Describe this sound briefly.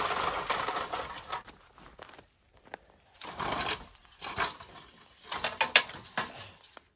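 Rusty scrap-metal furniture being dragged and broken apart.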